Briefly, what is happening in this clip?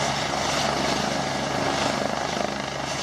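AgustaWestland AW109 Grand helicopter running on the ground with its main rotor turning. Its twin turbines give a steady whine over the rotor's hum, unchanging throughout.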